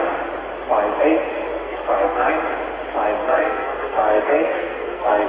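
Speech: a man's voice talking in short phrases, about one a second, on a muffled, narrow-band old television soundtrack.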